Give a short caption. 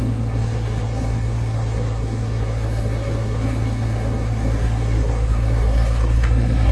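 Diesel engine of a Sumitomo SH long-reach excavator running steadily with its hydraulics working the boom and bucket.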